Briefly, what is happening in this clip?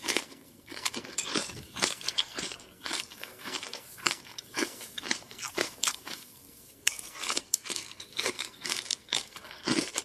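Close-up chewing and biting of crispy deep-fried pork knuckle (crispy pata), with many irregular crisp crunches of the fried skin and two short pauses.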